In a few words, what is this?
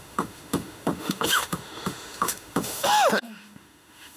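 mortar and pestle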